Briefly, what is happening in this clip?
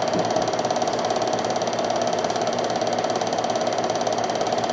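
Home-movie film projector running: the steady mechanical clatter of its motor and film-advance mechanism, with a constant mid-pitched hum.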